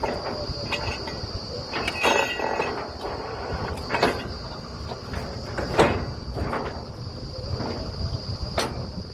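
Truck-mounted borewell drilling rig running with a low rumble and a steady high whine, with a few sharp metal clanks from work at the drill head, the loudest about five and a half seconds in.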